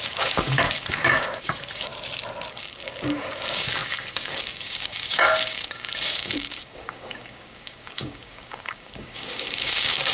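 A serving spoon scooping thick, cheesy baked ziti out of a slow cooker's crock: soft, wet scraping and squelching with scattered clicks of the spoon against the pot, the sharpest about five and a half seconds in.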